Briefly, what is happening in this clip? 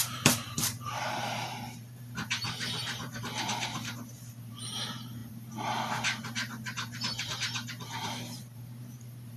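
A coin scratching the coating off a scratch-off lottery ticket in repeated short strokes with brief pauses.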